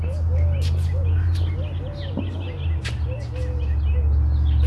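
Birds calling outdoors: a run of short, low, repeated arched notes with scattered higher chirps, over a steady low rumble and a few sharp clicks.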